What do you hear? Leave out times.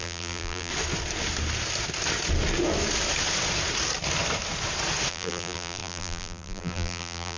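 Plastic bin bags and bubble wrap rustling and crinkling as rubbish is rummaged through by hand, with occasional knocks against the bin.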